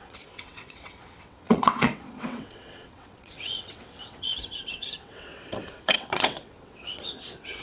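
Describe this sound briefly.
Hard 3D-printed plastic parts and metal pieces being handled, pulled apart and fitted together on a workbench.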